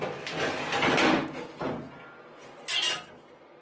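Old steel car leaf spring being laid down and slid across a wooden workbench, metal clattering and scraping on wood in loud bursts over the first second and a half, with a shorter scrape near three seconds.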